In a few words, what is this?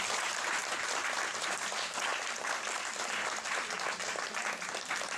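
applause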